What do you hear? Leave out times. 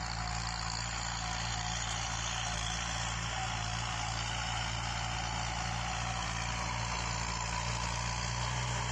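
Farm tractor's diesel engine running under load while plowing, growing steadily louder as the tractor approaches.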